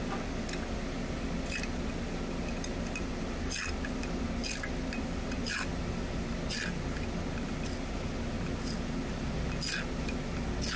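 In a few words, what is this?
clicks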